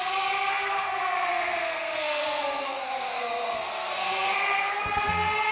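A long siren-like wail: one steady pitched tone that rises, falls slowly and rises again, with a few low thumps near the end.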